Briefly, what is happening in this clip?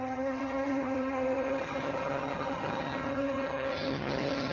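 Snowmobile engine running steadily.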